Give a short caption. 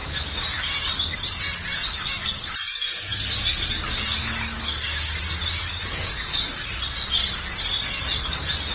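Looped nature ambience: birds chirping over a steady, high insect chorus with a low rumble underneath.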